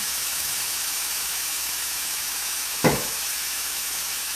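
Diced shallots frying in oil and steak drippings in a hot pan, sizzling steadily, with one short thump about three seconds in.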